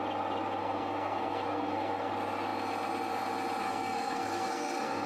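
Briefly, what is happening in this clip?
Band saw running steadily while its blade cuts through a wooden blank.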